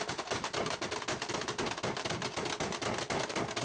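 Plastic buttons of a Pie Face Showdown game being mashed by two players, a fast, continuous clatter of clicks and knocks, many a second, as they race to swing the hand to the other side.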